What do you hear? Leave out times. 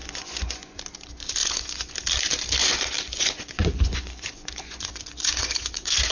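Foil trading-card pack wrappers being torn open and crinkled by hand, in irregular crackling bursts of tearing and rustling.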